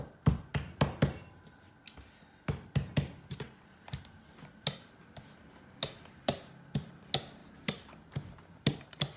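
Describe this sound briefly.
Small rolling pin clicking and knocking against a marble countertop as tortilla dough is rolled out.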